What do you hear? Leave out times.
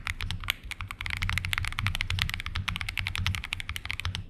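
Continuous fast typing on a mechanical keyboard with stock, unlubed Akko V3 Creamy Purple Pro short-travel tactile switches: a steady stream of short key clicks.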